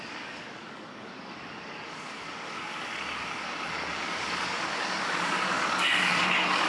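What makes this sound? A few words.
traffic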